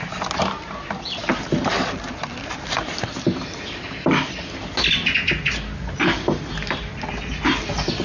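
Wooden skewers being worked through a raw skinned rabbit on an enamel plate: scattered irregular clicks and taps of stick, hands and meat, with one louder knock about halfway through. Birds chirp in the background.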